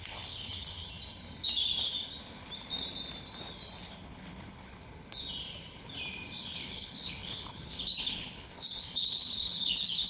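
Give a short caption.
Repeated high chirping and trilling calls of small animals in the woods, coming in clusters throughout, with a few sharp pops from a burning campfire.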